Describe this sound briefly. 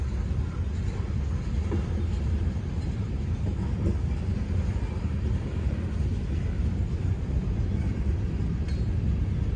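Freight train hopper cars rolling past: a steady low rumble of steel wheels on the rails.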